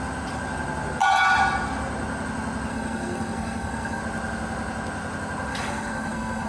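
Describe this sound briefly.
CNC woodworking router machinery running with a steady hum.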